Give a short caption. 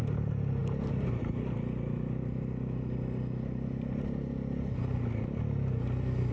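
Bajaj Dominar 250's single-cylinder engine running under way, its note rising and falling with the throttle.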